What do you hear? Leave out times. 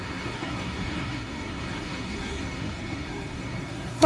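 A Sydney Trains Waratah electric double-deck train: a steady hum while it stands.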